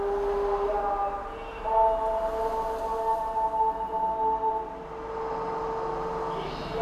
chome nezu, tokyo - street window
Tokyo, Japan, 12 November 2013, 11:17